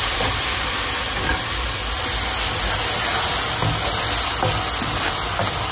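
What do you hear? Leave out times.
Onion-tomato masala with freshly added ground spices sizzling as it fries in oil in a pot.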